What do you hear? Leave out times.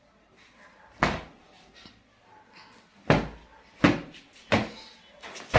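Sharp snaps and thumps, about eleven at uneven intervals, of fabric sofa throws and cushions being shaken out hard to beat the dust out of them.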